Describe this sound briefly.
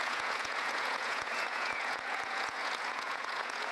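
Audience applauding steadily after a trophy presentation.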